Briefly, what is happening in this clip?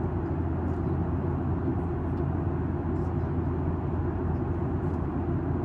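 Steady cabin noise of a Boeing 737-8 climbing, heard from a window seat: a constant low drone and rush of airflow and engine noise, with a few faint ticks scattered through it.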